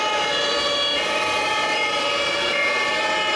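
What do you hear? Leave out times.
Siren tones from RC model fire trucks' sound modules.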